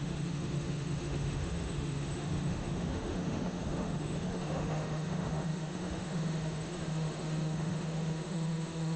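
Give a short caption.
Multirotor drone's eight brushless motors and propellers, heard close from the onboard camera, running with a steady hum and a thin high whine.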